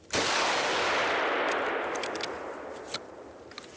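A single gunshot from a hunting gun fired at a running animal, its echo rolling through the forest and dying away over about two seconds. A few faint short clicks follow.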